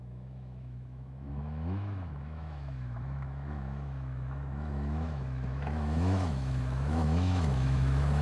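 Adventure motorcycle riding toward the listener on a dirt road. The engine's revs rise and fall several times, and the sound grows steadily louder as the bike approaches.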